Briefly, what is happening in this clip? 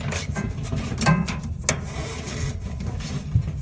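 Rubbing, scraping and irregular knocks and clicks as gloved hands loop a dryer's drive belt around the spring-loaded idler pulley and the motor shaft, working the belt against the pulley and cabinet.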